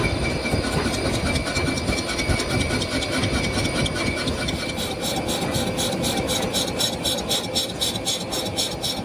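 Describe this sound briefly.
Metal lathe turning a cast pulley blank, the cutting tool scraping across the spinning metal in a fast, even rasp over the machine's steady running.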